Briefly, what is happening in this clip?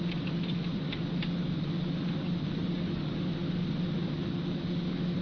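Car engine running at speed, its hum rising slowly in pitch and loudness as the car keeps accelerating.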